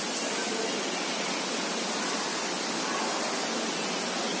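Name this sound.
noise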